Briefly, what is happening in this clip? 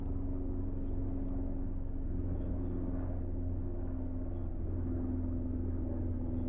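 A loud, steady low engine drone with a humming tone that wavers slightly in pitch.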